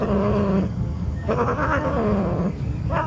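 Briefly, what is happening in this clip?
Domestic cat yowling during mating: three long, wavering calls.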